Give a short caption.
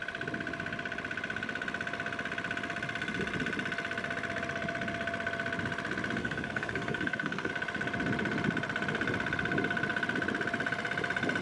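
Single-cylinder diesel engine of a Kubota ZT155 two-wheel walking tractor running steadily with a rapid knocking beat, under load as it hauls a trailer of rice sacks through mud.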